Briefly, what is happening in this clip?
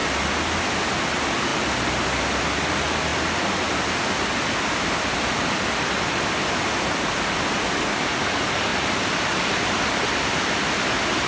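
Swollen, muddy river water rushing steadily down a concrete channel and over its low weirs, in spate after heavy rain.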